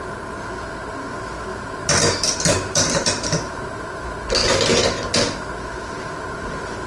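Metal cutlery clinking and rattling in two short bursts a little over a second apart, as pieces are rubbed dry in a cloth tea towel.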